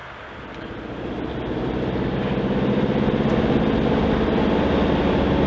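Motorhome's diesel engine running at steady revs, growing louder over the first couple of seconds and then holding steady.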